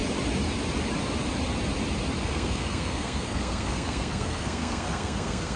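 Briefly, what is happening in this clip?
Waterfall and the rocky stream below it rushing steadily.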